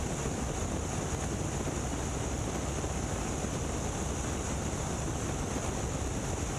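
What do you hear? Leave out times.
Boeing Stearman biplane's radial engine and propeller running steadily in flight, heard from the open cockpit under a heavy rush of wind on the microphone.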